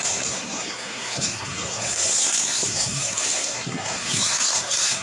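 A plastic mailer bag rustling and crinkling as it is cut open with scissors and handled, with brighter crinkles about two seconds in and again near the end.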